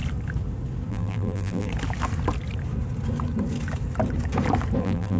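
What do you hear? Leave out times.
Soaked sand-cement block crumbled by hand over a basin of water: irregular crunches and crackles, with crumbs, grit and water splashing into the basin.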